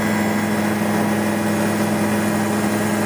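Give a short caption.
Helicopter engine and rotor running steadily in flight, heard inside the cabin as a loud, even drone with a steady hum and a fainter high whine.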